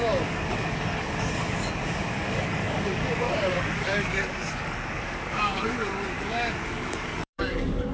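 Steady low rumble of background noise with faint voices talking under it; the sound cuts out for a moment near the end.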